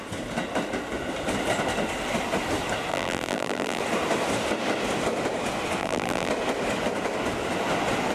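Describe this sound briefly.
Seibu 20000 series electric commuter train approaching and running past close by, its wheels clattering over rail joints and points.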